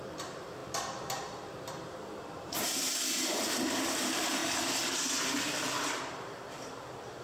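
2019 Gerber Ultra Flush pressure-assisted toilet flushing: a couple of clicks, then a sudden loud rushing whoosh about two and a half seconds in that lasts roughly three and a half seconds. It drops to a quieter steady hiss of running water.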